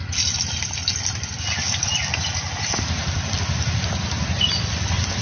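Besan-coated okra strips hitting hot oil in a kadai, starting to sizzle about a third of a second in, then a steady deep-fry sizzle with small crackles and pops.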